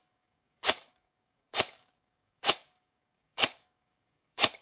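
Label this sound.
airsoft gun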